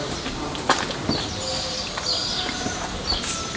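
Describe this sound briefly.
Birds chirping outdoors, with scattered sharp clicks and taps of hand tools and small metal parts being handled.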